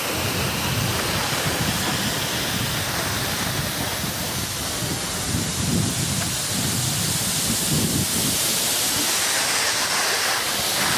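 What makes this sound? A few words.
wind noise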